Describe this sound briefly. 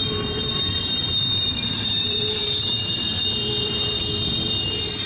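Double-stack intermodal freight cars rolling past, steel wheels squealing against the rails in several high, shifting pitches over a steady low rumble of wheels on track: flange squeal as the train curves off the wye onto the main track.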